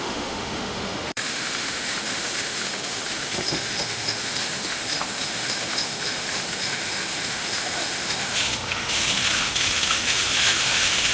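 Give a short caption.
Water pouring from a pipe spout onto rocks and running into a shallow pool.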